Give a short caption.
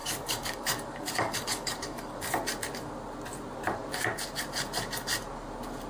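Mezzaluna mincing onion on a plastic chopping bowl.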